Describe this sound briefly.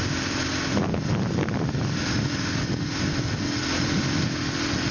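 BMW GS motorcycle engine running steadily while riding at road speed, its note rising and falling only slightly.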